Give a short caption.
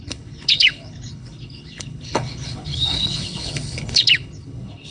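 Ciblek (bar-winged prinia) singing.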